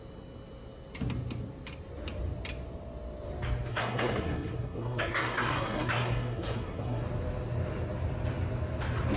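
Traction freight elevator in operation: a steady low machine hum sets in about three and a half seconds in, overlaid with rattling and clanking from the car's doors and mesh gate.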